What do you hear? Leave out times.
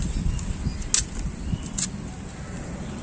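Small knife scraping and nicking the skin off a freshly dug turmeric rhizome held in the hand: about half a dozen short, sharp scrapes, spread out.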